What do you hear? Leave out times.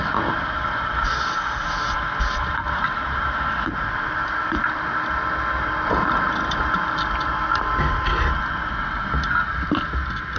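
Underwater sound picked up by a diver's camera: a steady whine running under scattered clicks and crackles.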